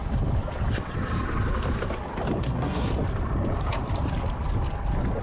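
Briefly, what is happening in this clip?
Wind rumbling on the microphone aboard a boat at sea, with scattered sharp knocks and clicks of a knife cutting up fish for chum.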